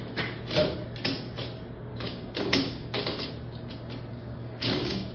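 Irregular clicks and knocks of a white plastic water line with red drinker nipples being aimed and slid through the holes in a plastic quail cage frame.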